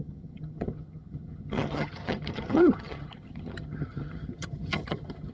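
Small knocks and clicks of fishing tackle being handled aboard a plastic kayak while a bait is put on the hook and the rod is readied. About two and a half seconds in comes a brief pitched sound that rises and falls, the loudest thing heard.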